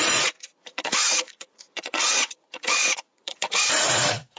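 Power screwdriver motor run in five short bursts about a second apart, each with a faint whine, backing the screws out of the vacuum cleaner's plastic airflow control housing.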